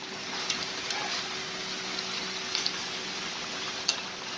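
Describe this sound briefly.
Fish curry boiling in a metal wok while a ladle stirs it.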